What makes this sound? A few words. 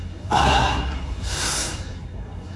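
breathing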